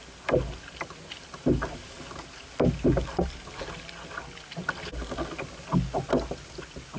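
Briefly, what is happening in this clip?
Irregular knocks, clicks and rustling of fishing gear being handled aboard a kayak.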